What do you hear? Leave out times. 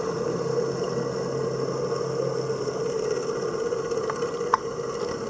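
Underwater ambience: a steady hum of a distant boat engine carried through the water, slowly fading.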